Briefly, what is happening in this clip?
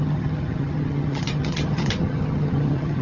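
Steady engine and road noise of a vehicle driving on a highway.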